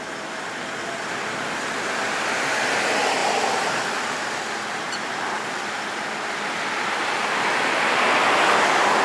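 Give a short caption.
Road traffic.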